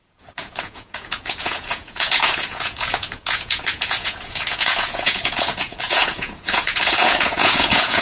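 Foil Pokémon booster pack wrapper crinkling and crackling as it is torn open by hand. It starts about one and a half seconds in and goes on in quick irregular crackles, loudest near the end.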